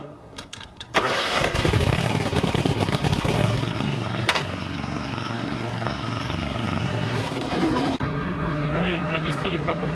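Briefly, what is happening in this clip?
Ferris zero-turn mower engine.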